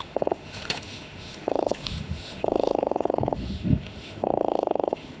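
Atlantic croaker out of the water, croaking as it is handled. It gives five buzzy drumming grunts made of rapid pulses: three short ones, then two longer ones of nearly a second each, drummed on its swim bladder.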